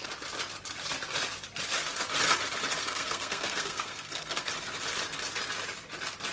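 Foil-lined crisp packet crinkling and rustling as it is handled and shaken, a steady stream of small crackles, loudest about two and a half seconds in.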